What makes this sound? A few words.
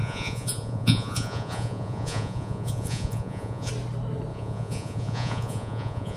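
cutlery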